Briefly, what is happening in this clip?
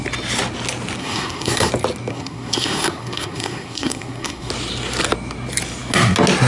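A cardboard box and its packing being pulled open by hand.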